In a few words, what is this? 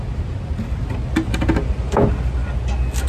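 knock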